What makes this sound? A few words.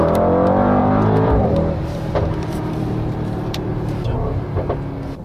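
car engine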